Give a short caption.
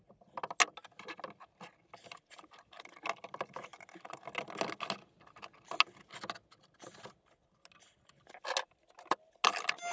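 Small benchtop wood lathe.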